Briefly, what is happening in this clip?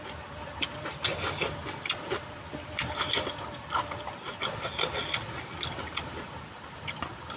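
A person eating with the fingers from a metal plate: faint, irregular clicks and ticks of fingertips picking at food on the plate, with chewing.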